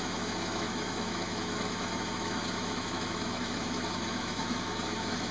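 Wood lathe running steadily while a bowl gouge cuts inside a green pear-wood bowl: the steady hum of the lathe with the even hiss of the gouge taking shavings from the wet wood.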